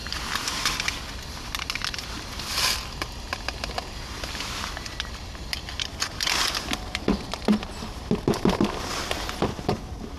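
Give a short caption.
Camp cooking gear and food packaging being handled: scattered clicks, knocks and crinkling.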